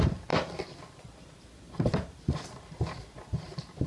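Hands working homemade pink slime inside a clear plastic tub: irregular knocks and sticky clicks as the slime and tub are handled, with a pause of about a second near the start.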